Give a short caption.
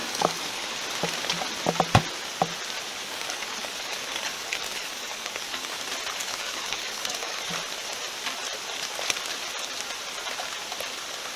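Thunderstorm rain falling steadily.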